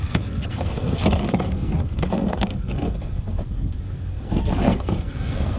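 Cardboard and plastic rubbing, scraping and knocking as gloved hands rummage through a trash bin, in irregular bursts of rustling over a steady low rumble.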